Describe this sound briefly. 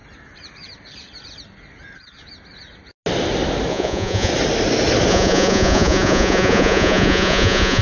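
Birds chirping in quick, repeated high calls over a faint outdoor background.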